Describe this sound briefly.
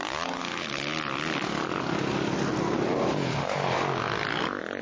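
Several motocross bikes racing on a dirt track, their engines revving up and down, with the pitch rising and falling again and again as they accelerate and pass.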